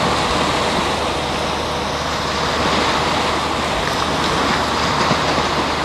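Steady rush of wind and small Elbe river waves washing onto a sand beach, even and unbroken with no distinct events.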